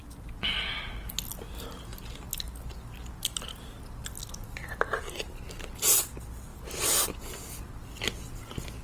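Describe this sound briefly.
Close-miked chewing of a mouthful of instant stir-fried noodles and air-fried Vienna sausage: soft wet mouth clicks and smacks.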